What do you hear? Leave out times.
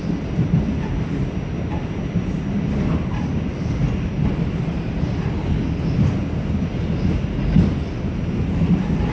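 R46 subway car running along the track, heard from inside: a steady low rumble of wheels and motors with scattered knocks as the wheels cross rail joints.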